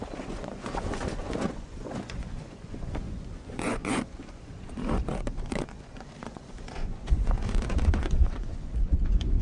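Rustling and scraping of a heavy plastic-coated fabric bag as it is pulled and worked over a dive compressor, with wind buffeting the microphone.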